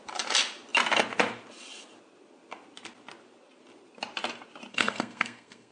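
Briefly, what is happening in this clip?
Large plastic building blocks being handled and pressed together: irregular plastic clicks and clacks, some in quick clusters, with short pauses between.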